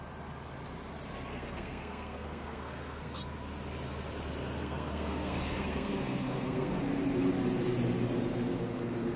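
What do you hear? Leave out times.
Road traffic passing.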